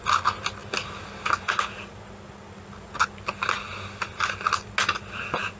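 Wooden hand carders with wire teeth brushing a merino wool and tussah silk blend: runs of quick, scratchy, crunching strokes in about five short bursts. The crunching is what the carder takes as a sign that she is carding wrong.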